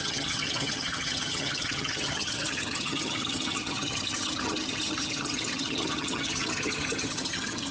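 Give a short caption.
Water from a submersible pump's outlet gushing and splashing into a turtle tub, a steady rush of splashing water.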